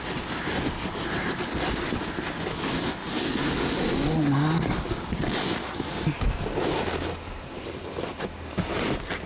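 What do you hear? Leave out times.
Moulded 5D car floor mat being pushed and fitted into a rear footwell by hand: scraping and rustling against the floor, with many scattered knocks and clicks.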